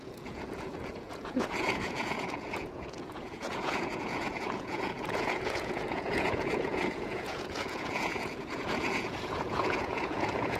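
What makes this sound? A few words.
wind and water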